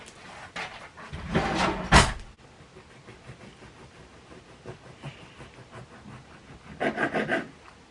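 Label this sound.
paper bag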